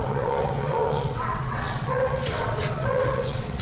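Young puppies whimpering: several short, high whines in a row.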